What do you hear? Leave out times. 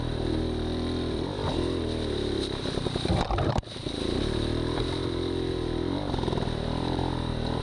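A 280cc two-stroke trials motorcycle engine being ridden over rough trail, its revs rising and falling repeatedly.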